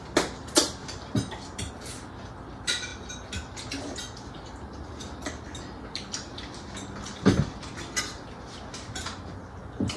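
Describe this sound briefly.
Scattered light clinks and taps of cutlery on plates over quiet room tone.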